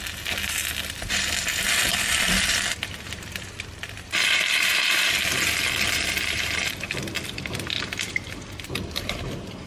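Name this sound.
frying pan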